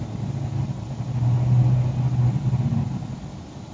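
A motor vehicle's low engine rumble that swells to a peak about two seconds in and then fades, as of a car driving past on the street.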